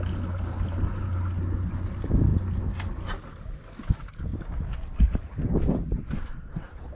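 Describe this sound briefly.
Boat motor running steadily with a low hum under wind and water noise as the boat moves.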